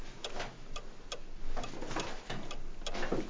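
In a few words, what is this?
ticking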